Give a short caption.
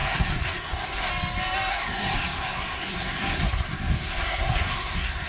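DJI Mini 2 quadcopter's propellers whining steadily at close range as it hovers just after a hand launch, the pitch wavering a little. An irregular low rumble runs underneath.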